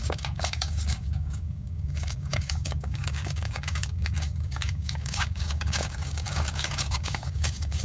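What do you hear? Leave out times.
Origami paper crinkling and crackling as fingers fold, crease and press the layered sheet, with many small, crisp crackles throughout. A steady low hum runs underneath.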